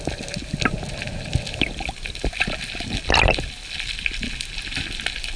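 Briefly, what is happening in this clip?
Muffled water noise heard underwater through a waterproof camera housing.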